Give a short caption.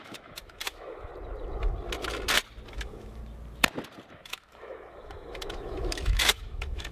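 Remington 870 pump-action shotgun in a reload drill.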